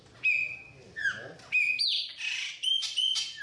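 Chopi blackbird (pássaro-preto) singing: a run of loud, clear whistled notes, several sliding down in pitch, with a harsh raspy note in the middle.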